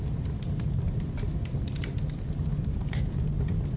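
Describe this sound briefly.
Wood campfire crackling and popping, irregular sharp snaps over a steady low rumble.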